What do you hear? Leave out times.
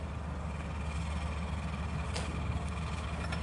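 Diesel engines of a passing ship droning across the water: a steady low hum.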